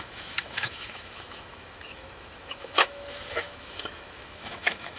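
Hands handling a small plastic solar panel and a floodlight housing: scattered light clicks and rustles, with a sharper knock about two and a half seconds in as a part is set down.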